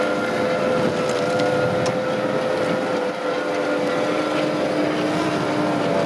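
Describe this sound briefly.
ROPA Tiger 6 self-propelled sugar beet harvester running while lifting beets.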